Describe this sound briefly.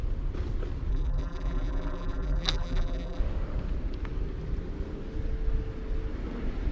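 Road traffic heard from a moving bicycle, over a constant low rumble of wind on the microphone.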